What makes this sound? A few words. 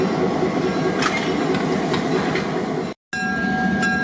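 diesel locomotive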